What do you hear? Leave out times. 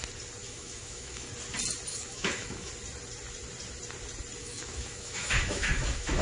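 Water-activated flameless ration heater pad reacting inside its sealed plastic bag: a faint hiss with a few scattered clicks and crackles as it heats up and the bag begins to fill with gas.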